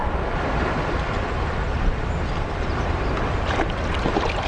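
Steady wind rumble on the microphone with water lapping against a kayak, and a few sharper splashes near the end as a hooked sea bass nears the surface.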